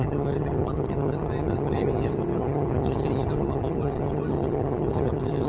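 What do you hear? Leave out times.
Lisbon Metro train running, heard from inside the carriage: a loud, steady rumble of wheels and motors.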